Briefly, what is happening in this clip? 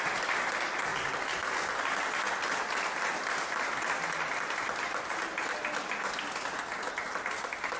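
Audience applauding: many hands clapping steadily.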